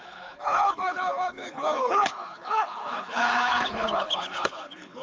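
Spectators shouting and calling out together around a stick fight, with one long held shout about three and a half seconds in. Two sharp clacks, about two seconds in and again near the end, are fighting sticks striking.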